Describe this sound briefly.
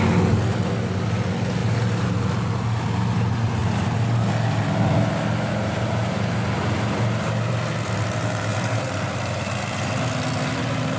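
Monster truck engines running and revving on the track, their pitch rising and falling, with crowd noise from the stands.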